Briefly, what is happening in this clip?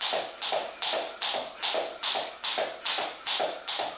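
Jump rope skipping on a wooden floor.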